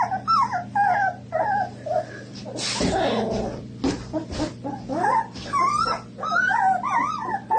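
A litter of young puppies whimpering and squeaking in a quick, overlapping string of short high-pitched cries, with a single thump about three seconds in.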